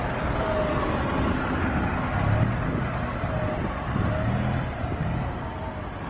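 Street traffic: motor vehicles running and passing with a steady engine hum.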